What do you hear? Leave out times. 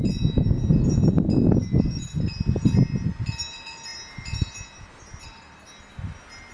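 Wind chimes ringing in the wind, many high, clear notes struck and overlapping.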